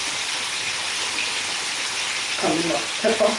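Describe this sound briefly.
Fish frying in hot oil in a pan: a steady sizzle.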